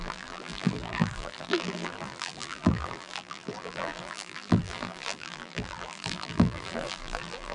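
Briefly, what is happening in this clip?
A canoe being paddled across calm water: irregular splashes and drips from the paddle and water lapping at the hull.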